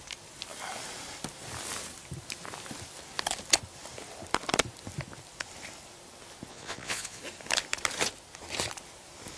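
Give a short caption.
Footsteps and rustling in dry fallen leaves, with irregular crunches and crackles.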